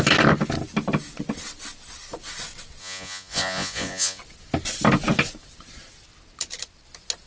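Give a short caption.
Screwdriver working a metal hose clamp on a marine diesel's exhaust hose: scattered small metallic clicks and scrapes.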